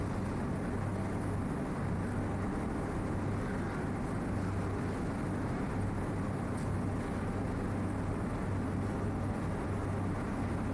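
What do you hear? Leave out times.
Hot aluminium dross processing machine and its extraction running: a loud, steady mechanical drone with a low hum that comes and goes, and a few faint clicks.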